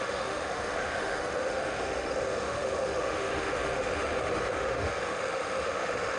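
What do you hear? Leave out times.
Steady running noise of harvest machinery working in a grain field, an even drone without pauses.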